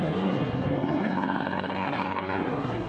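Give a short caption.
Helicopter flying low overhead.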